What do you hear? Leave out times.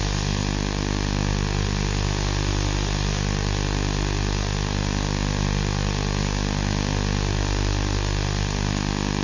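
A steady low electrical hum with faint hiss, unchanging throughout. No engine, wave or voice sounds stand out.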